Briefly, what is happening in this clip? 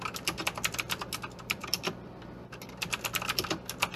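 Fast typing on an EagleTec KG010 mechanical keyboard with Outemu Blue switches (Cherry MX Blue clones).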